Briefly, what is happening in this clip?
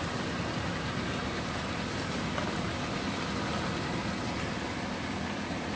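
Tomato stew sizzling and bubbling in a pan on the hob: a steady crackling hiss.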